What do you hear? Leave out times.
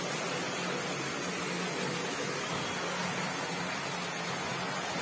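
Heavy rain pouring down, a steady dense hiss with no let-up.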